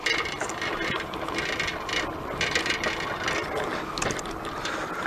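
Bicycle being ridden on a tarmac road: irregular mechanical ticking and rattling from the bike over a steady rushing noise.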